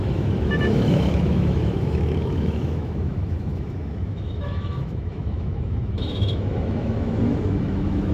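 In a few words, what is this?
road traffic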